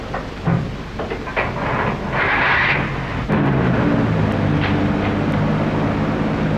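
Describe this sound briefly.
Two sharp thumps.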